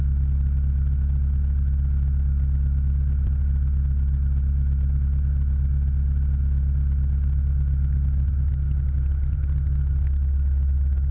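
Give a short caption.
Motor vehicle running with a steady low drone.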